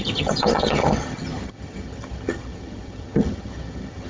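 Bonnet release lever of a Skoda Fabia Mk1 pulled, giving a few short plastic clicks and a clunk in the first second as the bonnet catch lets go. Two faint knocks follow later.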